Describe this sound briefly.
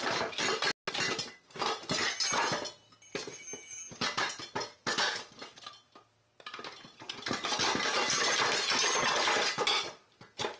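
Repeated metal clanks and clinks of a steel pry bar and tools against the case of a 2001 Mazda Tribute transmission being worked apart.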